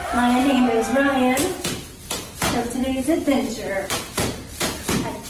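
Cheerleaders shouting a cheer chant in long, drawn-out syllables, with a run of sharp claps starting about one and a half seconds in and continuing between shorter shouted phrases.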